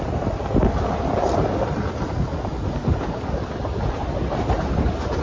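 Low rumble of a vehicle driving on a snow-covered, rutted track, with a sharp thump a little under a second in and a few lighter knocks from bumps.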